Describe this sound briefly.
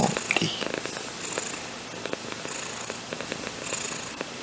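Domestic cat purring steadily while being petted.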